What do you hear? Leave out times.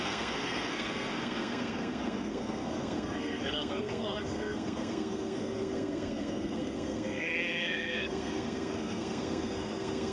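A fire engine's Cummins ISL9 diesel runs steadily at pumping speed, about 1,400 rpm, while the pump drafts, and water rushes out of a 2-1/2-inch hose monster flow-test device. Indistinct voices come and go over it.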